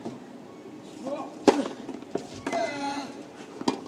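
Tennis ball struck by racket during a rally: two sharp hits about two seconds apart, the first louder, with a short voice sounding between them.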